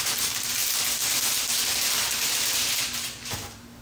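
Folded saris being handled and shuffled on a stack: a steady rustle of cloth with small crackles. It dies away about three and a half seconds in.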